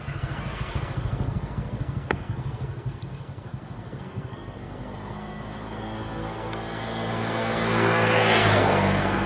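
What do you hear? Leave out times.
Engines of motor vehicles going past, over a steady low engine hum.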